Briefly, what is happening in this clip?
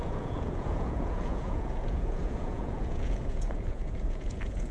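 Wind rumbling on the microphone of a camera on a moving bicycle, over a steady crackle of tyres rolling on a gravel track, with scattered rattles and ticks from the bike.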